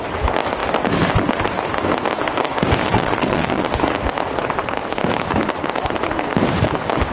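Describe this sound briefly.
Aerial fireworks shells bursting one after another, many overlapping bangs with no pause.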